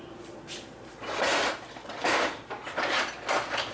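Handling noises in a kitchen: two loud, short bumps about a second and a half and two seconds in, then several lighter clicks.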